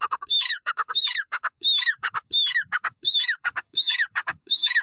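Grey francolin (teetar) calling loudly and over and over. It repeats a ringing phrase about three times every two seconds, each phrase a high note sliding down followed by a quick run of short clipped notes.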